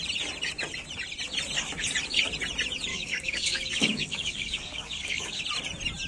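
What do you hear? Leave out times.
Month-old Pama chicks peeping densely in their cage, with rumbling handling knocks while one is caught.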